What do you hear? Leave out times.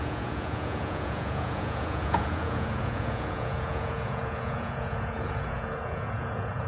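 Steady rushing background noise.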